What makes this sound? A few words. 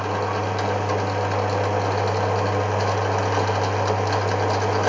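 drill press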